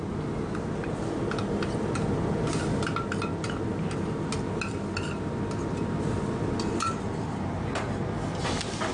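Metal spoon scraping and tapping against a steel bowl as thick ground masala paste is scraped out into a pot, in irregular short clinks. A steady low drone of kitchen noise runs underneath.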